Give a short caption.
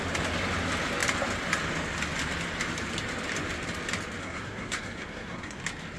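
Postwar Lionel O-gauge locomotive with a Pullmore motor running on three-rail track: a steady motor-and-gear whir with scattered clicks from the wheels on the rails. It gets gradually quieter as the Variac voltage is turned down toward about five volts, where the engine stops.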